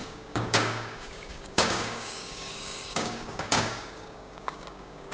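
Aerosol fat spray hissing in short bursts onto metal baking trays. The trays knock and clatter several times as they are handled and set down on a stainless steel worktop.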